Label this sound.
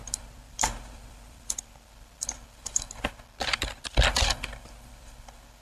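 computer mouse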